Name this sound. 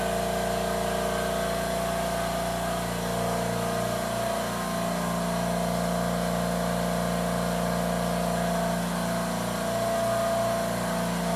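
air compressor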